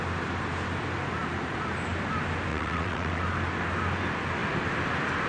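Steady distant harbour rumble with a constant low hum, and a faint run of small bird calls, about two a second, in the first half.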